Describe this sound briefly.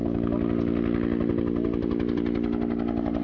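Bell UH-1 'Huey' helicopter lifting off and climbing away: the rotor and turbine grow steadily louder.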